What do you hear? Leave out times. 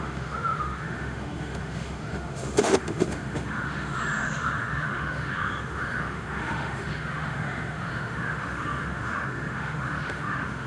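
Outdoor animal calls, likely birds.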